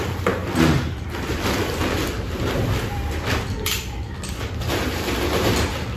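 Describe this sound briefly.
A plastic courier mailer bag rustling and crinkling in irregular bursts as it is cut open and pulled apart by hand.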